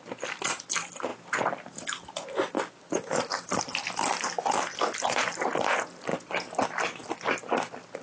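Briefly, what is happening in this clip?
Close-miked eating of thick fettuccine in a creamy sauce with shrimp: slurping the noodles in and chewing with many small wet mouth clicks.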